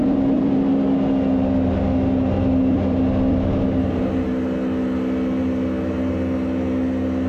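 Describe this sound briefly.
Small jet boat's engine running hard at a steady high throttle under the heavy load of towing two boats, with rushing river water.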